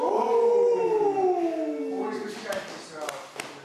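A long drawn-out howl-like vocal cry, sliding slowly down in pitch for about two seconds, followed by shorter voice sounds and a few sharp smacks.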